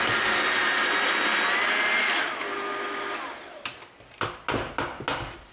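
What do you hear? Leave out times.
Electric hand mixer running, its beaters whirring through thick cocoa cake batter in a plastic bowl.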